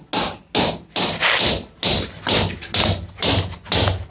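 Hammer driving half-inch rebar pins into the edge of a saw-cut concrete floor slab, pinning it so the concrete patch will bond. About ten blows in a steady rhythm, roughly two and a half a second, each dying away quickly.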